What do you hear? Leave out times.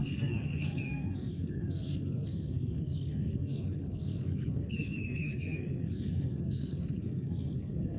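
Mangrove wildlife ambience.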